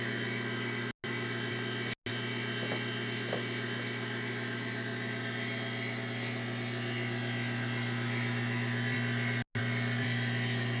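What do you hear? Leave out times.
Steady electric hum with a buzzing edge from a working cutaway car-chassis teaching model. The sound cuts out briefly a few times.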